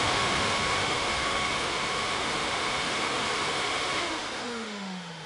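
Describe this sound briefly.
Miele S126 stick vacuum cleaner's 800-watt motor switched on at the wall, starting at once and running steadily with a whine, blowing out a lot of dust on this first run.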